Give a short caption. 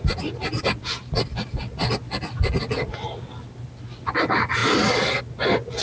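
Pencil writing on lined notebook paper, heard as quick faint scratching strokes as letters are formed.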